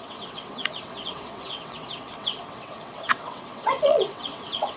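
Three short, sharp clicks from clear slime being poked, over birds peeping in the background many times a second, with a lower call about four seconds in.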